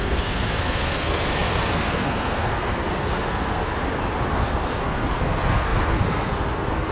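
Steady rush of city traffic and wind noise heard while riding an electric scooter along a street bike lane, with a low steady hum coming in near the end.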